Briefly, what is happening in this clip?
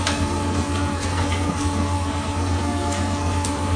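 A cat pawing at water in a bowl: water sloshing and dripping with scattered small splashes. Under it runs a steady low hum.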